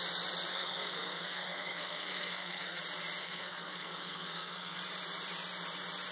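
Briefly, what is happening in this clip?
DeWalt angle grinder running with a steady high whine as it surface-grinds the face of a hardened steel workpiece turning in a mini lathe's chuck, over the hum of the lathe's electric motor.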